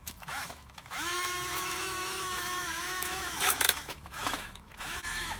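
Electric motors of a Huina 580 RC excavator whining steadily for about two and a half seconds as the machine works, followed by a brief loud clatter and a couple of shorter whirs.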